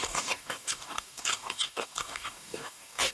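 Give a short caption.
Eating sounds from braised bone marrow and the meat around it: chewing, with an irregular run of sharp wet mouth smacks and crunches as the marrow is bitten and sucked from the cut bone end.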